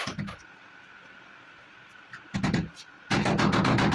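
Hammer tapping screws into a wooden door: a single knock, a few strikes, then a fast run of light taps over the last second or so.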